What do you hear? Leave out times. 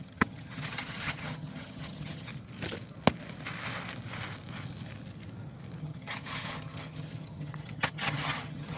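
Hands crushing and crumbling dry, dusty handmade dirt shapes: gritty crunching in waves, with loose grit sifting through the fingers. A few sharp cracks stand out.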